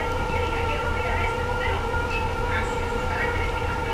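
A steady hum, with faint, indistinct sound from a small television playing in the room.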